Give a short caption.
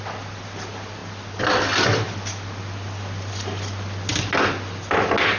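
Hands working a roll of woven fiberglass masking tape and scissors on a wooden workbench.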